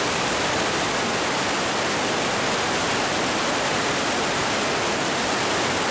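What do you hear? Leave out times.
The Partnach river in spate after a rainstorm, white water rushing through a narrow rock gorge: a steady, even rush of water.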